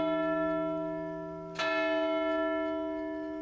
Sound effects > Other mechanisms, engines, machines
250702 08h01 Albi Eglise de la Madeliene - Bells
Subject : Recording the 8am church bells of Albi Madeleine. They ring around 08:00:55s Date YMD : 2025 July 02 Location : Albi 81000 Tarn Occitanie France. Sennheiser MKE600 with stock windcover P48, no filter. Weather : Small wind/breeze of air, grey sky 22° 84% humidity. Processing : Trimmed in Audacity. Notes : Tips : With the handheld nature of it all. You may want to add a HPF even if only 30-40hz.